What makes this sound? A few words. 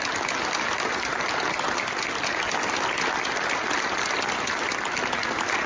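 applause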